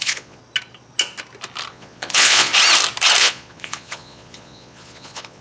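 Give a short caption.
Socket ratchet clicking as the bolts of an engine's thermostat housing are backed out.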